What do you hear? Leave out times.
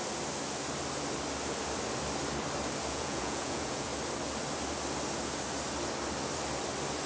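Steady rushing-air hiss of a paint spray booth in use, with a spray gun laying adhesion promoter onto a plastic grille. A low hum sits under the hiss.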